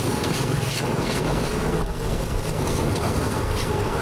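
A metal spatula scrapes and knocks against a steel wok as fried rice with cabbage and greens is stir-fried, giving repeated short clanks over a steady low rumble.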